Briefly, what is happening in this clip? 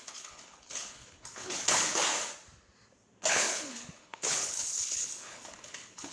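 A cheap plastic-and-wire box fan being smashed on a concrete floor.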